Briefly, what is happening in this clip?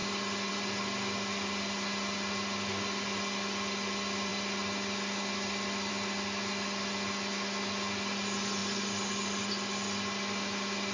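Metal lathe running steadily with an even motor hum, spinning a small brass part held in a collet chuck.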